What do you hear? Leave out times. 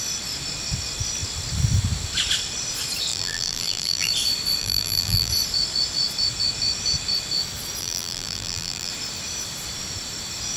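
Chorus of insects trilling steadily in fast, high-pitched pulses, several at different pitches overlapping.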